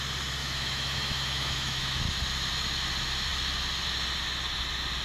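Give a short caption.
Steady drone of a light aircraft's engine and propeller with a constant rush of air, heard from inside the closed cockpit.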